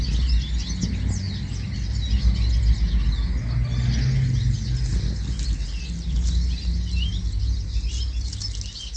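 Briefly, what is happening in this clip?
Outdoor ambience.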